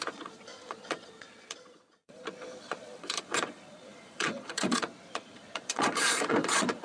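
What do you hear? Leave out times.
1/4-inch ratchet with a 7mm socket and extension backing out the instrument cluster's mounting bolts: irregular runs of sharp clicks from the ratchet pawl and the tool against the bolt.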